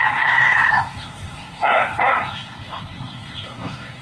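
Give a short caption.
A bird call.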